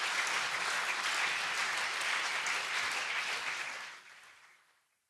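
Audience applauding, a dense steady patter of many hands clapping that fades out about three and a half seconds in until it is gone.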